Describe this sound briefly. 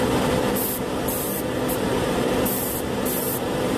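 A 1 mm drill bit in a hand pin vise twisting into a small plastic part, quiet apart from a few light clicks.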